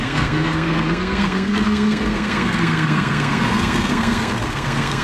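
Countertop blender motor running, churning ice and fruit into a smoothie. The motor's hum wavers up and down in pitch as the load in the jar shifts.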